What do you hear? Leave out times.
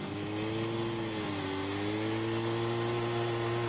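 Snowmobile engine running under way.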